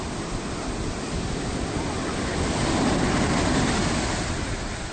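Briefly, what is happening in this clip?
Surf on a sandy beach: waves breaking and washing up over the sand.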